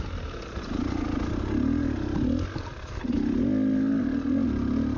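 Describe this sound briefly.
Husqvarna TE300 two-stroke dirt bike engine under repeated bursts of throttle.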